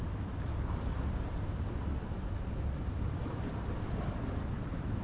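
Steady wind noise buffeting the microphone over the sea washing against shore rocks.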